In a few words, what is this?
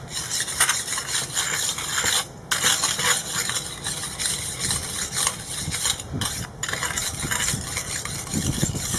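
pumice stone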